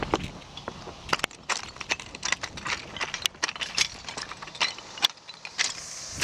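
Footsteps on a slope of loose, flat stone slabs, with irregular sharp clinks and crunches as the stones shift and knock together underfoot.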